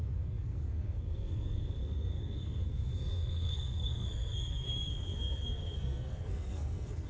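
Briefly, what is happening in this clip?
Norfolk Southern intermodal freight train rolling past: a steady low rumble of cars and wheels on the rails.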